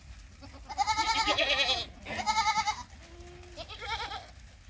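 Sirohi goats bleating: about four calls from different goats, each with a quavering pitch. The loudest and longest comes about a second in, and the others are shorter.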